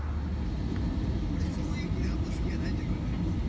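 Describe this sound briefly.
Jet airliner cabin noise at a window seat over the engine.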